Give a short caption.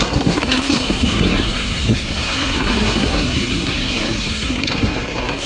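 Ibis Ripmo v2 mountain bike riding fast down rocky dirt singletrack: a continuous rumble of tyres rolling over dirt and loose stones.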